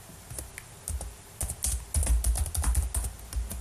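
Computer keyboard being typed on: a few scattered keystrokes, then a fast run of key clicks from about one and a half seconds in that eases off near the end.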